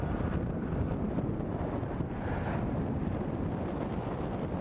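Steady wind rumble buffeting the microphone while riding along on an electric bike.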